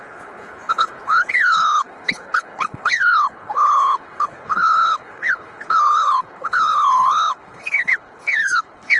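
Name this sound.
dog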